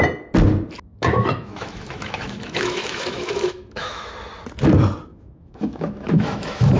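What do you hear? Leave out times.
A quick succession of short, separate sounds, each cutting off suddenly: knocks and thunks of pots and bowls, and thick liquid being poured and ladled into bowls with a slop.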